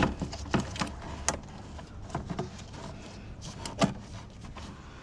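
Plastic engine-bay parts being handled by hand: scattered knocks and clicks as the air intake duct is shifted and the cooling fan assembly is worked loose, over a steady low hum.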